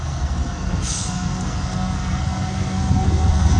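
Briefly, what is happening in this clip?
Colas Rail Class 70 diesel locomotive running in through the station, its GE PowerHaul V16 engine droning steadily.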